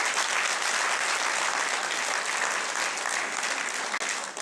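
Audience applauding, a steady dense clapping that tapers off near the end.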